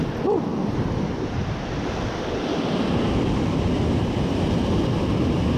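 Ocean surf breaking and washing against a rocky lava shoreline close by, a continuous rushing wash, with wind buffeting the microphone.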